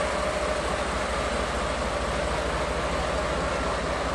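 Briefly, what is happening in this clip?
JNR DE10 diesel-hydraulic locomotive idling at a standstill: a steady engine drone with a constant whine.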